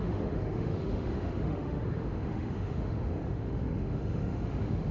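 R62A subway train on the far track pulling out of the station, a steady rumble of wheels on rails and traction motors.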